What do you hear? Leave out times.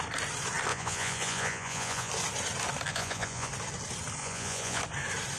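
Small electric RC off-road car driving over dry leaves, dirt and stones: motor whir with the tyres crunching, and occasional knocks as it goes over stones.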